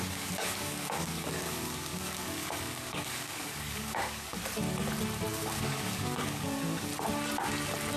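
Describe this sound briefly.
A wooden spatula stirs and turns egg-coated rice in a ceramic frying pan over a low flame, with a steady low sizzle. The spatula knocks sharply against the pan at irregular moments, about a dozen times.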